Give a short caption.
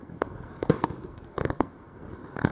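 38 mm 25-shot firework cake (EP-5010B Gold Line) firing.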